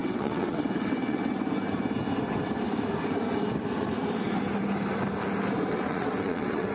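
Helicopter flying low overhead, its rotor beating in a rapid, even pulse over the steady wash of surf breaking on the shore.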